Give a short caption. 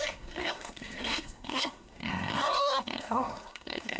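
Hungry pigs grunting in a string of short, irregular calls.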